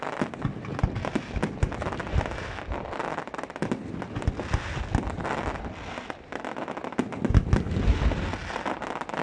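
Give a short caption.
Aerial fireworks display: a dense, unbroken run of bangs and crackling shells.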